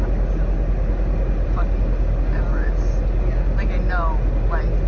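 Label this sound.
car interior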